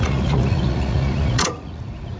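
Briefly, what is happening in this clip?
Steady low rumble of background noise, with a few light metallic clicks as the pin is worked into the mower's shift lever linkage.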